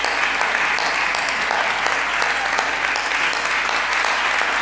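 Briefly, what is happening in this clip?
Audience applauding steadily, many hands clapping at once in a dense, even stream of claps.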